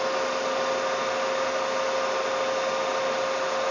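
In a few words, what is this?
wood lathe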